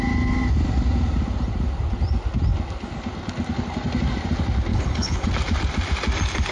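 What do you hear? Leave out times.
A motorcycle engine running as the bike rides up the road toward the microphone and pulls up close.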